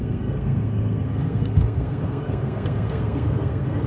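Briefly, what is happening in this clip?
Regional jet's engines at takeoff thrust, heard inside the passenger cabin: a loud, steady drone with a deep hum, running on unchanged through liftoff and the first climb.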